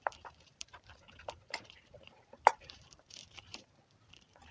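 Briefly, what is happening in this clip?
Thin tin-can sheet metal being bent and pressed into shape by hand: scattered faint clicks and tinny crinkles.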